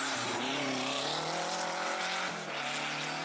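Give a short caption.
Renault 5 rally hatchback's engine revving up and falling back over and over as it is driven flat out between slalom cones.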